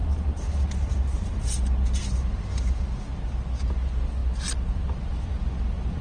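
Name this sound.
trading cards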